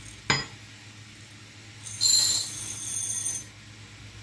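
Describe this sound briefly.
Dry rice grains poured from a glass into a ceramic bowl.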